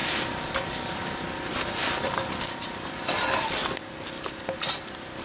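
Wood fire crackling and hissing, with a metal garden rake scraping and clinking against a cast iron pot and frying pan as they are turned in the flames. There are sharp crackles throughout and several short scrapes, the loudest about three seconds in.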